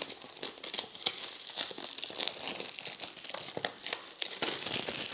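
Clear plastic wrapping on a cardboard smartphone box crinkling and tearing as fingers pick at it and peel it away, a dense run of small crackles.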